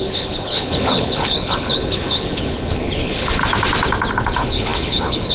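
Small birds chirping: short high chirps repeat throughout, and a rapid trill of about a dozen notes lasts about a second near the middle.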